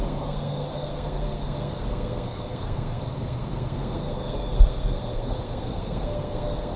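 Woodland ambience: a steady low rumble, with a hum in it that fades out about halfway through, and a thin steady high drone. Two dull low thumps, one near the start and one about two-thirds of the way in.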